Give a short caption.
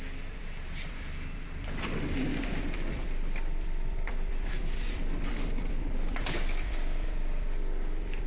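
ER2 electric train heard from inside the carriage: a steady low rumble.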